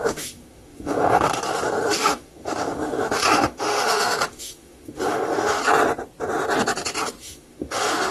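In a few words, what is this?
marker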